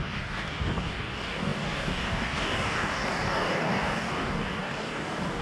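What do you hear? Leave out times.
Fast whitewater river rushing and splashing around a kayak, with wind buffeting a helmet-mounted GoPro microphone.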